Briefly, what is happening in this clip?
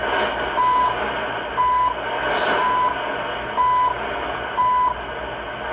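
CHU time-signal station on 3330 kHz, heard through a Kenwood R-5000 shortwave receiver on an MLA-30 magnetic loop antenna.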